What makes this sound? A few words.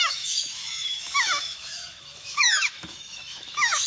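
parrot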